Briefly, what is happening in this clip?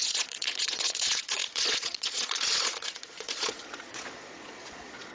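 Plastic foil wrapper of a baseball card pack crinkling and tearing as it is opened.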